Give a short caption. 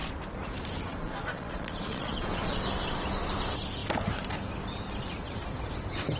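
Large kitchen knife cutting through a whole salmon on a plastic-covered table: scraping and rustling as the blade works through, and two sharp knocks as it chops through.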